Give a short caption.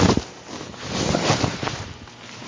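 Bare feet stepping, stamping and pivoting on foam mats, with the swish of a taekwondo uniform at each block, strike and kick of the poomsae.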